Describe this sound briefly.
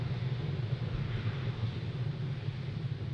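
Falcon 9 rocket's first stage, nine Merlin 1D engines, running at full thrust in the climb after liftoff: a continuous rumbling roar.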